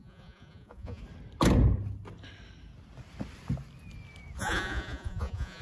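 A Porsche 911 (996) cabriolet door being shut: one solid thunk about two seconds in, followed by fainter rustling.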